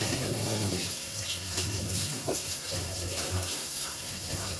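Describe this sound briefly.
Water running from the bathtub tap and splashing as a French bulldog is rinsed and rubbed under it. Low pitched hum-like sounds swell and fade several times underneath.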